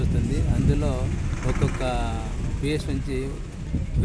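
A person talking over a steady low rumble of background noise.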